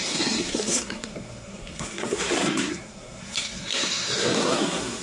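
Masking tape being picked and peeled off from under a coat of spray-on bedliner on a vinyl dash pad, crackling and tearing in short irregular bursts, with a few sharp clicks.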